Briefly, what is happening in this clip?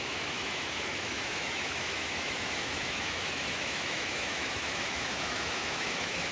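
Steady rushing of a waterfall's water cascading over rocks into a pool, slowly growing a little louder.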